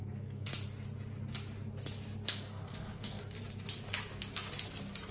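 A caulk spatula is drawn down a silicone joint over rough, ribbed tiles, giving a string of irregular sharp clicks and scrapes that come faster in the second half. A low steady hum runs underneath.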